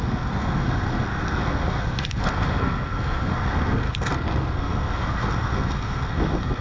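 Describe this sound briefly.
Steady wind and road noise from a road bike in motion, heaviest in the low rumble, with a few sharp clicks.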